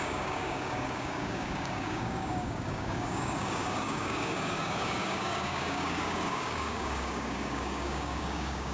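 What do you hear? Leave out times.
Fire apparatus setting off on an emergency call.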